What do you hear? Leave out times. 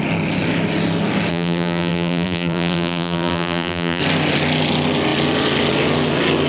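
Inboard engine of a flat-bottom KRR race boat running hard on the water.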